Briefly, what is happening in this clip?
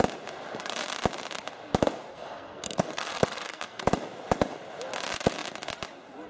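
Wolff Goblin Nation fireworks firing a rapid, irregular run of shots.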